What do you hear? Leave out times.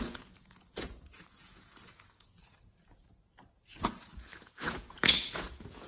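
Thick slime with clay mixed in being stretched, kneaded and pressed by hand, crackling and popping in irregular bursts with a few short pauses.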